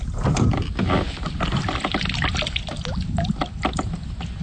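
Knocks and clatter of handling on a fishing kayak, with one louder thump about half a second in, over a low steady rumble.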